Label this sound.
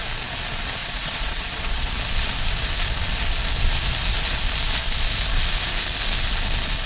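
fountain firework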